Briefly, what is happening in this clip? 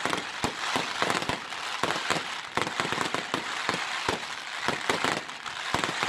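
Aerial fireworks going off: a rapid, irregular string of bangs and crackles.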